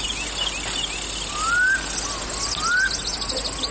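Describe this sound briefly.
Crickets making a steady high drone, with birds calling over it.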